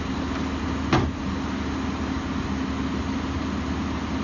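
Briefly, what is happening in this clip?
Crane Carrier garbage truck's diesel engine running at a steady speed while the rear cart tippers of its Leach packer body lift and dump plastic carts. Sharp clanks of carts knocking against the tipper and hopper come several times.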